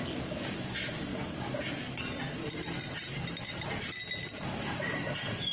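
Loose steel rollers of a large cylindrical roller bearing clinking against each other and the bearing ring as they are picked out and handled, a few light metallic clicks and short rings, over a steady rumbling background noise.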